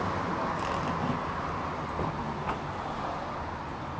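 Steady city street traffic noise, with two faint ticks.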